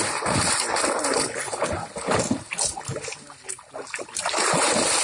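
Water splashing in irregular bursts as netted fish thrash at the surface in a tightened pond net, with men wading and handling the net in the water.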